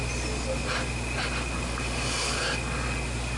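A few quiet sniffs as a person smells skincare cream held to her nose, over a steady low background hum.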